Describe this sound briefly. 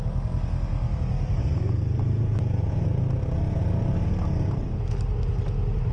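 Side-by-side UTV engine running under way through snow, its pitch rising and falling as the throttle opens and eases off.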